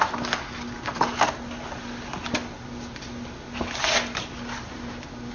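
A picture book being closed and turned over on the floor: soft rustles of paper and cover brushing against the floor, with a few light taps, over a faint hum that keeps cutting in and out.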